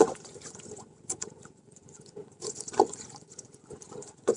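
Water lapping against the hull of a small outrigger boat, with a few short, sharp slaps or knocks, the loudest just after the start.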